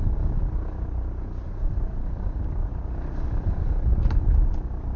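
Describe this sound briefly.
Steady low rumble of a small fishing boat's engine running.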